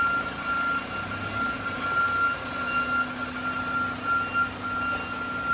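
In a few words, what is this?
garbage truck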